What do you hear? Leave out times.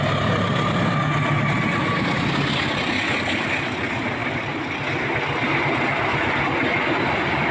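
Two CC 201 diesel-electric locomotives run past with a deep engine throb.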